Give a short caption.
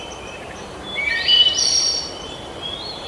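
Several songbirds singing and chirping continually in a dense chorus of quick, high calls, over a steady background hiss.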